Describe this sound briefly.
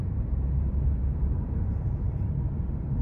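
Road and engine noise heard inside the cabin of a moving Honda Civic: a steady low rumble from driving on a highway.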